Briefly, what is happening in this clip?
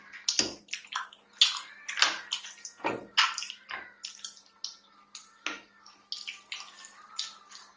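Close-up eating by hand: fingers squishing and mixing rice with dal and vegetable curry, with chewing and lip smacks. These come as many short, irregular wet clicks.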